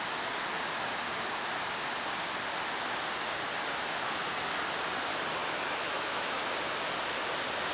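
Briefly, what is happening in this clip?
Steady rush of water pouring down the walls of the 9/11 Memorial's reflecting-pool waterfalls into the pool.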